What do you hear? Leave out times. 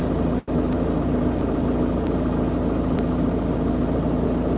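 Steady low mechanical hum inside a parked van's cabin.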